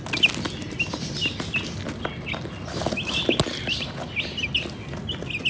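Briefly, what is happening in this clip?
A flock of young broiler chicks peeping continuously, many short high chirps overlapping one another, with scattered short clicks of beaks pecking grain feed from a plastic feeder tray.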